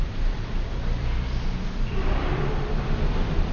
Vilniaus šv. Pranciškaus Asyžiečio parapija, Maironio gatvė, Vilnius, Litauen - Vilnius, church ambience
Inside a small historical church at Vilnius city. The sounds of whispering visitors entering the space through the wooden door and the sounds of cameras taking pictures of the religious objects and paintings.
international city sounds - topographic field recordings and social ambiences
Vilnius, Lithuania